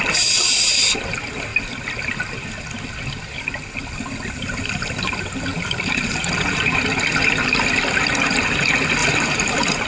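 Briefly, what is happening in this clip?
Scuba diver breathing underwater through a regulator.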